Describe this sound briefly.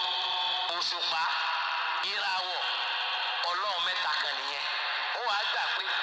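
Continuous speech from a single speaker, thin and tinny with no low end, as if through a radio or small loudspeaker.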